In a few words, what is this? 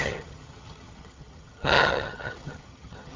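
breathing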